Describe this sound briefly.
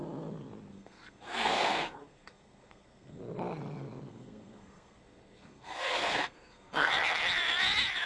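White Scottish Fold cat growling and yowling in repeated bursts.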